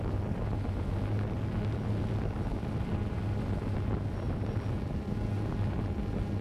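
Drone's propellers and motors running with a steady hum, mixed with wind buffeting the microphone.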